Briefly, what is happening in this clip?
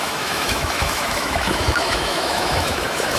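Steady rush of flowing river water.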